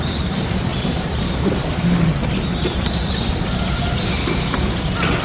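Small birds chirping in a quick repeated series, about two short high calls a second, over a steady low background hum.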